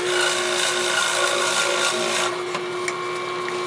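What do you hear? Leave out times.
Drill press motor running with a steady hum while a 1¾-inch Forstner bit bores into a wooden board. There is one long cut.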